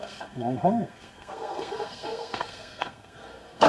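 A short wordless vocal sound about a second in, faint handling noise, then just before the end a sudden loud clatter as the sheet-metal panel cut from the van's side is handled and set down.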